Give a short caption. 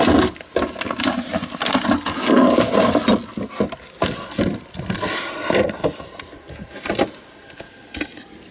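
Scattered knocks and clatter of kitchen things being handled.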